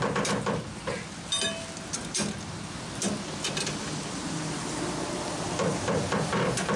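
Steel winch bar levering a flatbed trailer's strap winch to tighten a cargo strap: irregular metal knocks and clinks of the bar and winch ratchet, two of them ringing briefly, about one and a half seconds in and near the end.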